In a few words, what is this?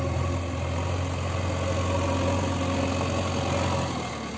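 backhoe loader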